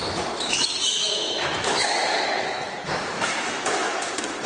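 Squash rally: the ball knocks repeatedly off rackets, walls and floor in a reverberant court, with short high squeaks of shoes on the wooden floor.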